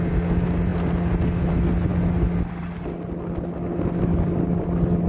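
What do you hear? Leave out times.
A small boat's motor running steadily underway, a constant droning hum, with wind rushing over the microphone.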